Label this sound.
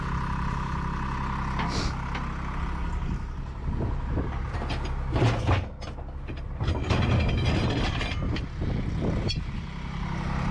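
truck engine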